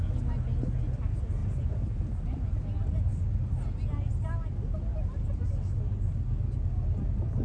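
A motor boat's engine running steadily underway, a constant low drone, with faint conversation over it.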